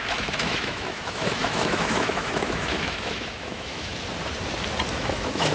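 A harnessed reindeer running through snow, heard as a steady, rushing noise of movement through the snow.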